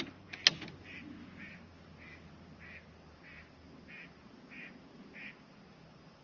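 Two sharp knocks near the start, then a mallard quacking: a run of about eight short, evenly spaced quacks, a little under two a second.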